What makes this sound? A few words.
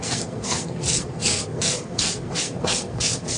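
sponge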